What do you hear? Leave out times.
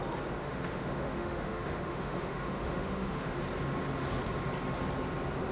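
Steady rumble and hum of a diesel-hauled passenger train at the platform, with a faint steady tone running through it.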